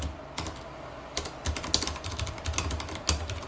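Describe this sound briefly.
Typing on a Vortex Race 3 mechanical keyboard: quick runs of keystroke clicks in bursts, with short pauses between them.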